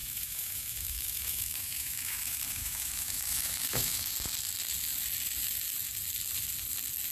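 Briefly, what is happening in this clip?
Shredded potatoes frying on a Blackstone flat-top griddle: a steady sizzle.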